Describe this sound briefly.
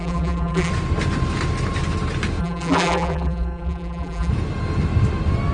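Propane-fuelled Hyundai forklift's engine running, with its reversing alarm beeping at times.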